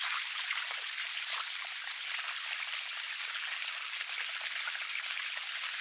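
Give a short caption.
Shallow stream running steadily over stones, with irregular small splashes and drips from a person wading and working with his hands in the water.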